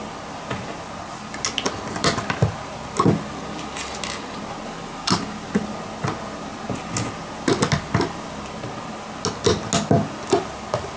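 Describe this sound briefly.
Plastic Lego bricks clicking as they are handled and pressed together: sparse, irregular sharp clicks.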